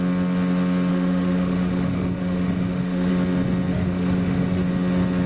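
Small outboard motor on an inflatable PVC boat running steadily under way: a loud, even drone that holds one pitch.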